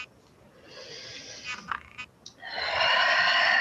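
A woman breathing in time with a yoga rotation: a soft breath in about a second in, then, past halfway, a long, loud exhale through the open mouth as she leans forward.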